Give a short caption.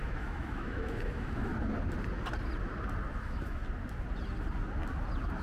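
City street ambience: a steady hum of traffic with a low rumble underneath, and a few short, sharp high ticks.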